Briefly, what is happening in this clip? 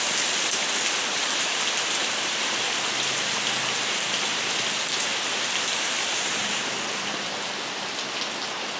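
Steady rain falling on tree foliage, with scattered sharper drop hits.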